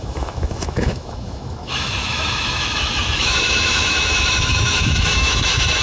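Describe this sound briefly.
Cordless drill boring a tap hole into a hickory trunk, its motor whining in separate runs.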